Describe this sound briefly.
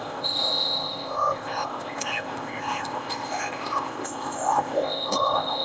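Busy wrestling-tournament hall: a constant babble of many voices.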